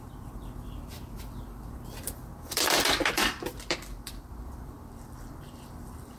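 A brief, loud cluster of knocks and clicks about two and a half seconds in, with a few fainter ticks just after, over faint steady background noise.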